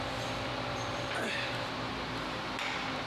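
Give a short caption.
A cable pulldown machine in use.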